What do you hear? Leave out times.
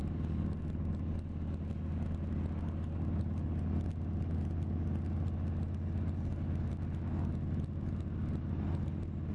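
Harley-Davidson touring motorcycle's V-twin engine heard from the rider's seat as the bike gets under way.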